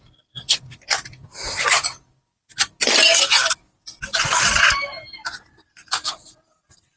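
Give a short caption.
Hollow aluminium profiles knocking and clinking against each other and the concrete floor as a cabinet top frame is put together, with sharp snaps of a hand pop-rivet gun.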